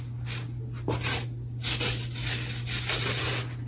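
Blue ribbon rustling and scraping against the cardboard chart as it is pulled through, in several short bursts, over a steady low hum.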